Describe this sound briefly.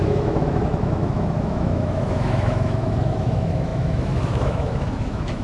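A metal spoon scraping and clinking against a steel bowl as chickpea sundal is stirred.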